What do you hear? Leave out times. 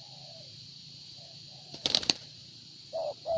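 Spotted doves cooing in quick runs of short, curved coo notes, with a few sharp wing claps in between. A steady high hiss runs underneath.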